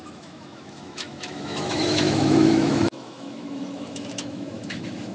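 A motor vehicle engine runs nearby, growing louder for about two seconds. It cuts off suddenly about three seconds in, and a quieter, steady engine hum follows.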